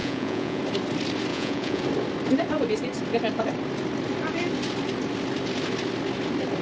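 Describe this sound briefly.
Fast-food restaurant kitchen ambience: a steady hum of kitchen equipment and ventilation, with occasional clatter and knocks and indistinct voices of staff behind the counter.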